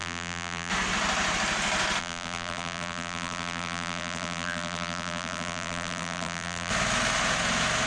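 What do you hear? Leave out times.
Portable band sawmill's small engine running steadily.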